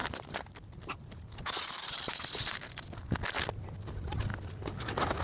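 Vinyl of an Intex K2 inflatable kayak being handled and rubbed at its valve, with scraping and small clicks. A loud rush of air hisses for about a second, a little over one and a half seconds in.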